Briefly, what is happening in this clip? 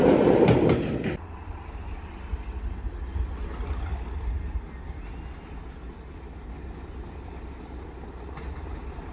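A diesel locomotive hauling passenger coaches passes close by.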